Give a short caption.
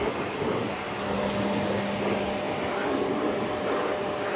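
Bosch AQT 125-bar, 1500 W electric pressure washer running steadily, with its high-pressure water jet spraying onto a car's wheels and body.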